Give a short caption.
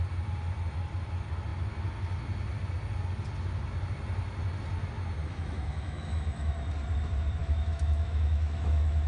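CSX diesel-electric freight locomotives rumbling past.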